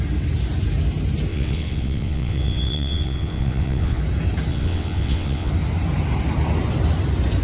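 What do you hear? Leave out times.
Mixed freight cars (centerbeam flatcars, covered hoppers, boxcars) rolling past, a steady rumble of steel wheels on the rails.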